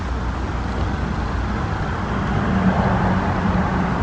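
Steady low background rumble with a faint hum, growing slightly louder in the second half.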